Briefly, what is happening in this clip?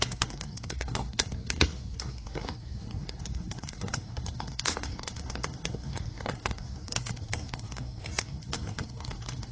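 Crackling wood fire: a steady run of small irregular pops and snaps over a low rumble.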